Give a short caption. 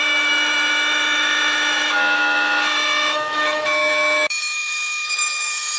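CNC router spindle running with a steady high-pitched whine.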